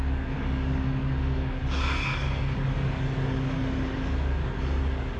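Heavy truck's diesel engine idling steadily, with a brief hiss about one and a half seconds in.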